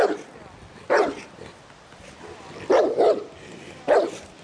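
A large dog barking at a threatening stranger in a temperament test: five loud barks about a second apart, two of them in quick succession about three seconds in.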